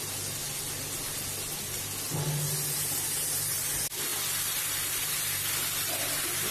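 Raw chicken pieces sizzling in hot oil and spice paste in a kadai, a steady hiss that grows louder a little past two seconds in, with a short break about four seconds in. A low steady hum runs underneath.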